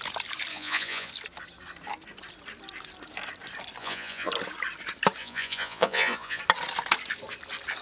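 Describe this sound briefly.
Village hand pump being worked: the handle squeaks and knocks with each stroke, and water splashes from the spout.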